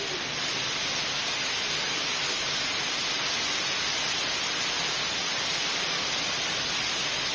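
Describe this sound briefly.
Heavy rain pouring steadily, a constant even hiss of downpour on wet paving and trees.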